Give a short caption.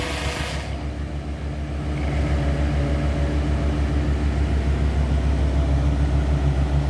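PRD RC500 crawler drilling rig and its air compressor running steadily, with a loud hiss over the engine note.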